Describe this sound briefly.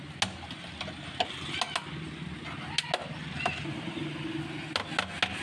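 Small wooden mallet tapping a deep freezer's inner liner sheet back into place at the cabinet edge.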